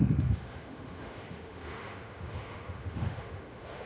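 Freight train of autorack cars rolling slowly past, a faint low rumble. A brief low thump comes just after the start, and a smaller one about three seconds in.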